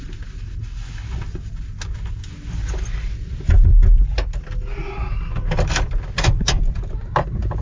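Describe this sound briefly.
A door being handled: a run of clicks and knocks.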